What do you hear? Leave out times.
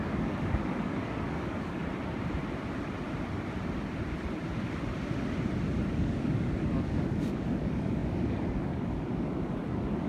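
Steady rushing noise of wind on the microphone mixed with ocean surf breaking on the beach.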